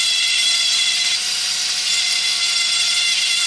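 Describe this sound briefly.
Handheld rotary tool with a small sanding drum running at high speed with a steady whine, sanding down a small wooden intarsia piece. The sound grows louder in several passes as the drum bears on the wood, with the tool running on between them.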